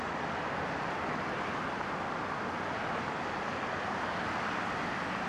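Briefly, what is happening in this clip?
Aircraft engines on a runway.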